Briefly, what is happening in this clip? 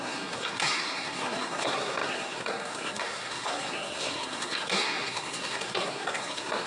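Overhead garment-hanger conveyor running with a steady machine noise and many irregular sharp clacks as plastic hangers knock along the screw-drive rail. A short high beep sounds now and then.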